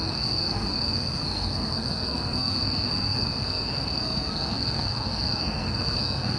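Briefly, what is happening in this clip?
Crickets chirring in a steady, unbroken evening chorus: one high-pitched trill.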